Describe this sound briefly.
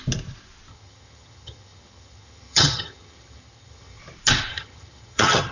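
Sharp metal clicks and clinks of needle-nose pliers working the actuator linkage on a Toyota Hilux D4D turbocharger while freeing the actuator: about six separate knocks.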